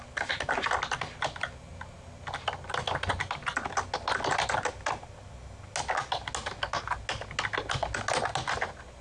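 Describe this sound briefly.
Typing on a computer keyboard: runs of rapid keystrokes broken by brief pauses.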